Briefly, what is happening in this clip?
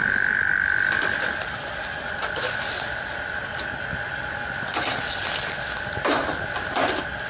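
A night-time animal chorus.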